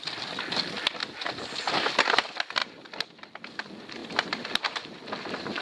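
Mountain bike rattling down a rocky dirt trail: tyres crunching over stones and loose ground, with a run of sharp clicks and knocks as the bike jolts over rocks.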